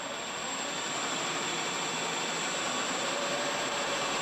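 Wood lathe spinning a log blank between centers, with a spindle roughing gouge cutting it down to round: a steady rushing noise with a constant high whine, growing slowly louder as the lathe speed is turned up.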